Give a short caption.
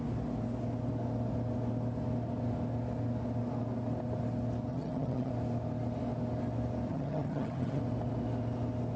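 Automatic churros-forming machine running.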